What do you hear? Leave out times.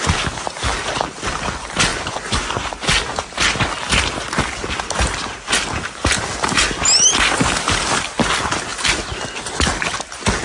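Hiking boots stepping along a wet, rocky trail: a steady walking run of footfalls with sharp knocks of soles on stone.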